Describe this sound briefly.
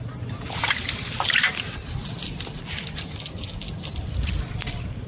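Wet clicking, crackling and squelching as hands work slippery fish free of a nylon fishing net, over a steady low rumble.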